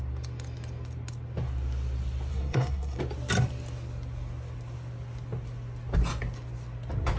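Small hard objects, such as a paint tool and a plastic palette, clicking and knocking as they are handled and set down on a work table. The clicks come in a short cluster about three seconds in, a single louder knock a little after six seconds, and another cluster near the end, over a steady low hum.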